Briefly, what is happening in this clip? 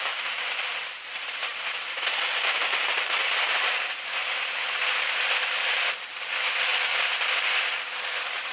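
Wind rushing and buffeting over the microphone in an open biplane cockpit in flight.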